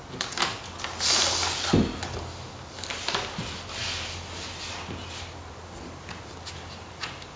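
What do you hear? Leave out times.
Aluminium foil tape being peeled off its backing and pressed and smoothed along a box seam.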